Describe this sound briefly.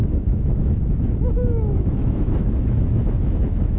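Strong wind buffeting the microphone in a steady, loud rumble. Over it come two short rising-and-falling vocal whoops.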